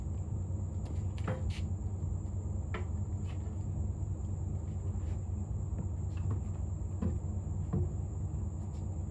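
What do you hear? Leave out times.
Steady chirring of crickets with a low steady hum beneath, broken by a handful of sharp metal clinks and knocks from tire irons prying a tire onto its rim.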